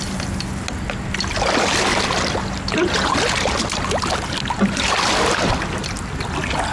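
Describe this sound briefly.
A 10-foot Pelican kayak being paddled: swishing, dripping paddle strokes in the water that swell up a few times.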